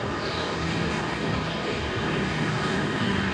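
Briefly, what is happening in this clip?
Steady distant engine drone with a low, even hum.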